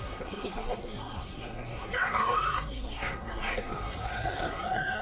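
Chickens: a rooster crowing, with a crow about two seconds in and a long, drawn-out one near the end, and clucking between.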